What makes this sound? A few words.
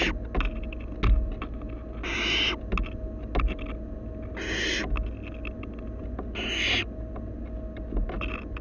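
barn owl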